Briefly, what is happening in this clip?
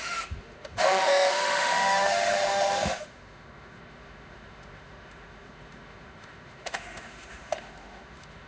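Battery-powered handheld strapping tool working on a plastic bale strap. First a rising motor whine in short pulls as it tensions the strap.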